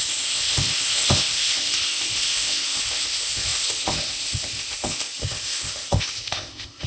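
Soya chunks frying in oil in a pot with a steady sizzle, while a wooden spoon stirs them, scraping and knocking against the pan a dozen or so times.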